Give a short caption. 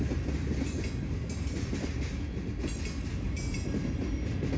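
Freight train cars rolling past close by: a steady low rumble with wheels clacking over the rail.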